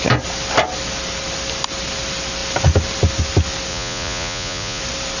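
A live microphone being checked: about five quick, low thumps a little after two and a half seconds in, as the mic is tapped or handled, over a steady hiss and a faint steady tone from the PA system.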